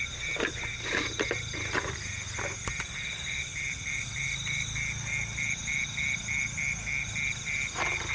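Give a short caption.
Night chorus of frogs and insects, faint.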